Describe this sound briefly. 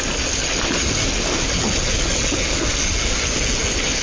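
Mountain bike descending a dirt and rocky trail: tyres running over dirt and loose gravel, with frequent rattles and knocks from the bike over bumps, and wind buffeting the microphone.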